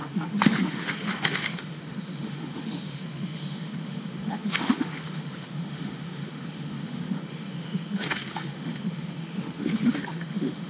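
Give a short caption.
Short splashes and knocks of water at a kayak as a hooked sea catfish is brought in alongside.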